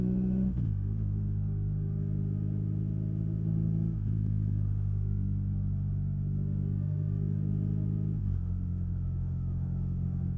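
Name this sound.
motorcycle exhaust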